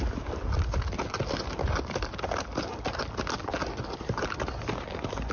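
Hooves of several ridden horses walking on a gravel track, an irregular run of clip-clopping, crunching hoofbeats.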